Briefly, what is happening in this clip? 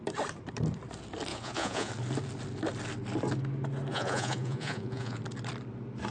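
Plastic shrink-wrap crinkling and tearing as card tins are unwrapped, with frequent sharp clicks and knocks from the tins and packs being handled.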